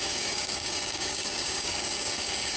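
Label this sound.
welding arc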